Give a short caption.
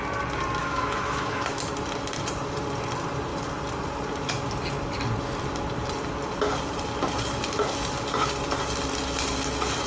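Chopped red onion and garlic frying in oil in a nonstick pan: a steady, gentle sizzle over a low steady hum.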